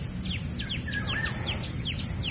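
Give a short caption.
Insect and bird ambience.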